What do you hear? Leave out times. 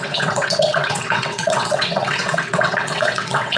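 Filtered water streaming steadily from a hand-squeezed Sawyer Squeeze filter into a plastic cup, a continuous splashing trickle as the cup fills.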